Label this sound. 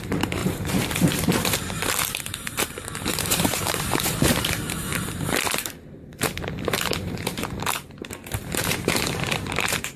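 plastic bag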